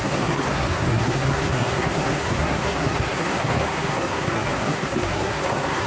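Heavy tropical-storm rain pouring down on the sea and the anchored sailboat, a dense steady hiss with a low rumble underneath.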